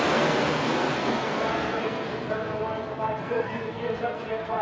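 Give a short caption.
Indistinct voices over racetrack crowd noise, with flat-track racing motorcycles running.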